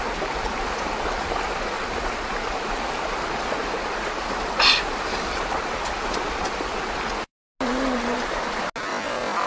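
Steady rush of a shallow stream running over rocks. A brief, higher sound stands out about halfway through, and the sound drops out for a moment near the end.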